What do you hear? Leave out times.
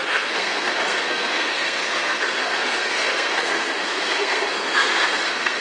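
Empty coal cars of a freight train rolling past: a steady clatter of steel wheels on rail with clickety-clack over the joints and a faint steady high squeal.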